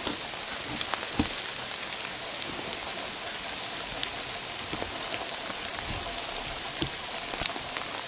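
Light rain in a forest: a steady fine hiss, with scattered drops tapping here and there.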